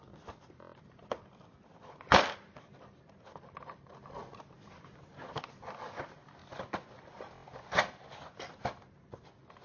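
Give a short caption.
A cardboard model-kit box and its paper sheets being handled: scattered sharp knocks and taps as the box is opened.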